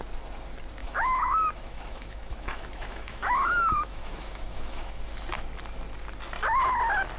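A week-old kitten mewing three times, short high calls that rise and then bend down, with small clicks and rustles between them.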